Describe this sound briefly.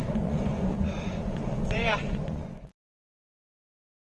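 Wind and road noise buffeting the microphone of a bicycle-mounted camera while riding, a heavy low rumble.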